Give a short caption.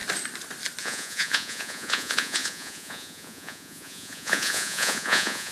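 Clear plastic floor sheeting crinkling and crackling under cats as they move and roll on it, in irregular bursts of crackles.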